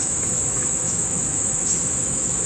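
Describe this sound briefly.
Steady, unbroken high-pitched chorus of summer insects.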